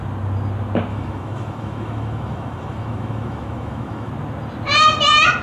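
A toddler's two loud, high-pitched squeals about four and a half seconds in, with a short third one just before the end, over a faint steady outdoor hum.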